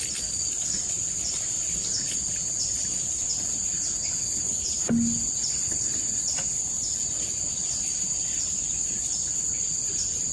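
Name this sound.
pouring water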